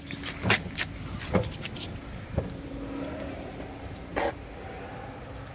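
A few knocks and clicks as the rear liftgate of a 2014 Jeep Compass is unlatched and raised, the loudest knock coming later, over a steady low hum.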